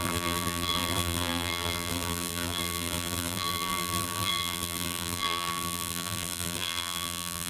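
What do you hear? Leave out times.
Württemberg T3 steam tank locomotive moving slowly with steam hissing.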